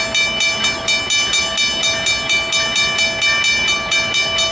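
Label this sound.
crossing bell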